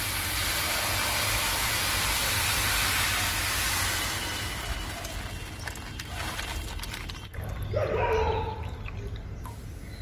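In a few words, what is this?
pouring sugar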